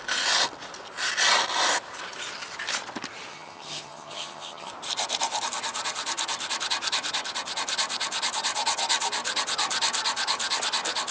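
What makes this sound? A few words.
knife sharpening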